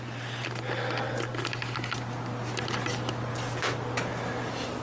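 A steady low machine hum, with scattered light clicks and knocks from the camera being carried and handled. The sharpest knock comes about four seconds in.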